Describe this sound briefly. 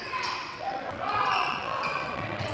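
Basketball dribbled on a hardwood gym floor, bouncing repeatedly, with untranscribed voices in the gym throughout.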